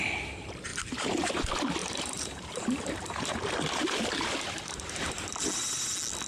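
Water sloshing and splashing, with irregular knocks and splashes.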